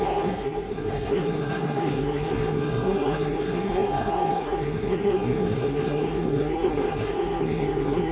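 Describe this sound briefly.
ATC CNC router spindle running with a steady whine.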